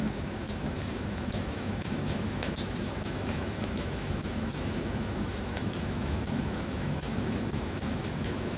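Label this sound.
knitting needles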